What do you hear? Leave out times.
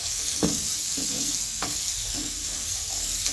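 Diced carrots, courgette and capsicum sizzling in a non-stick frying pan while a plastic slotted spatula stirs and tosses them, with a few scraping strokes against the pan.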